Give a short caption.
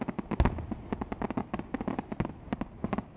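Aerial fireworks display.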